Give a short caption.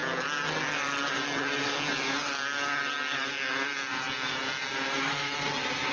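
Several 270cc micro sprint cars racing round a dirt oval, their engines running together, the pitches rising and falling as the cars go through the turns and down the straights.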